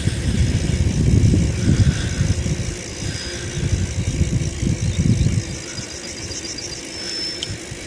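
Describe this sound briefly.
Riding a bicycle on asphalt.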